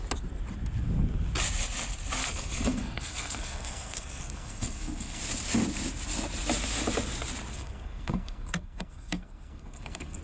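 Plastic grocery bag rustling and crinkling as it is handled and stuffed into a motorcycle's hard plastic saddlebag. A few sharp clicks follow near the end as the saddlebag lid is pressed shut and latched.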